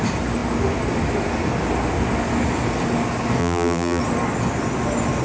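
N700S Shinkansen train starting to pull away from the platform: a steady rumble with a faint steady hum running through it.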